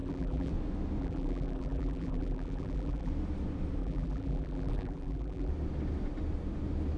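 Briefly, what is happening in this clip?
SANY 6x4 dump truck's diesel engine running under way, heard from inside the cab together with road and tyre noise as a steady low drone.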